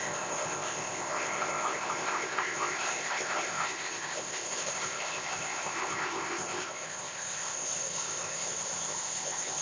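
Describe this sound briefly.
Large vertical band saw running steadily with a constant high tone while logs are sawn on its table.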